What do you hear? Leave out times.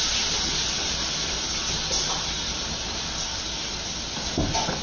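Yarn rustling and rasping against fingers as it is drawn tight to tie a knot.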